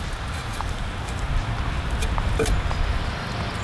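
A few short metallic clicks of a hand tool working on the bolts behind a car's front bumper, over a steady low rumble.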